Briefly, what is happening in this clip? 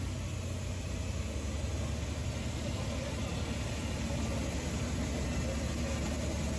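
Liebherr mobile crane's diesel engine running with a strong low hum, driving the raised wheels through a freshly fitted remanufactured ZF 6 WG 260 powershift gearbox on a test run.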